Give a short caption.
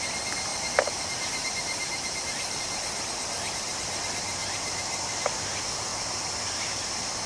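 Insects chirring steadily, several high trills overlapping, with a few brief clicks and knocks.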